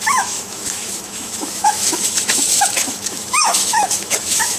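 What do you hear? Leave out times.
Border collie puppies whimpering and squeaking in many short, high calls, several sliding down in pitch.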